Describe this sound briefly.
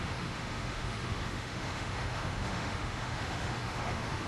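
Steady wash of rain and street noise on a flooded road, over the low, even rumble of a vehicle engine.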